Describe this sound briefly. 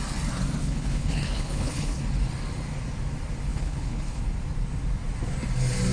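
Steady low road and engine rumble inside a Mazda3's cabin.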